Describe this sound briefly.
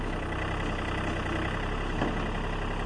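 John Deere compact tractor's diesel engine running steadily while working a backhoe.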